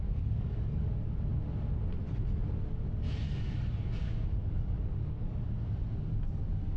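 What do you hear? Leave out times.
Volvo B9TL double-decker bus's nine-litre six-cylinder diesel engine running under way, a loud steady rumble heard from inside the saloon.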